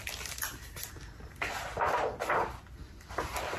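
Soft rustles and knocks of a hardcover picture book being handled, turned round and its cover opened, in a few short bursts, the loudest about two seconds in.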